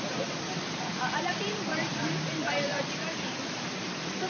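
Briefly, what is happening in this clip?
Steady, loud rush of flowing water in a pool enclosure, continuous throughout.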